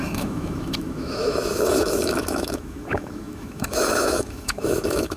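A person eating cold noodles: several slurps, with chewing between them.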